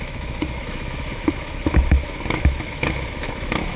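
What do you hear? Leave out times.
Dirt bike engine running muffled under a steady rush of wind noise, picked up by a helmet-mounted camera, with repeated sharp thumps and knocks as the bike rides over a rough, rutted dirt trail; the thumps are the loudest sounds, several coming in quick pairs.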